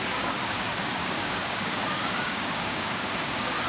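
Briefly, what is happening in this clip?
Kuang Si Falls' shallow cascades: water rushing steadily over rock steps and into pools, an unbroken rush of white water.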